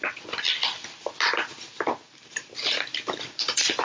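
Irregular crinkling and rustling of paper or plastic packaging being handled, a quick string of small crackles and clicks.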